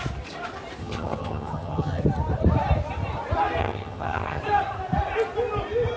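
Indistinct voices calling out and talking around a football pitch, with a few short low thumps.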